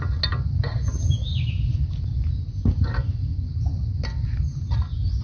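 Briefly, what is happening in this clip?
Spoon stirring balut eggs in a steel wok: scattered clicks and scrapes over a steady low rumble.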